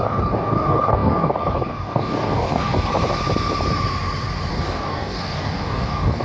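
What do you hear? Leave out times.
GWR Intercity Express Train running slowly past.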